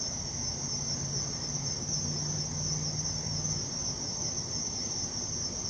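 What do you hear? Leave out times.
Crickets chirping in a steady, unbroken chorus, a constant high trill, over a faint low hum.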